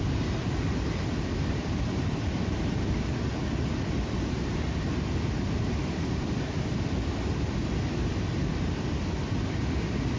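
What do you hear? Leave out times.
Steady rushing of river water pouring over the open gates of a river weir, an even, unbroken noise with no changes.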